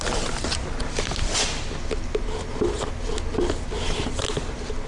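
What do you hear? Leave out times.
Hughes torque converter being turned and pushed by hand onto a rebuilt TCI TH350 transmission's input shaft: scattered light metallic clicks and knocks as it rocks on the splines. It will not slide fully on, which the owner later puts down to a converter hub welded off center.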